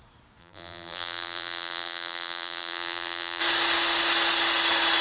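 Ryobi cordless drill starting up about a second in and running steadily, a high whine with a fixed pitch, as it bores holes.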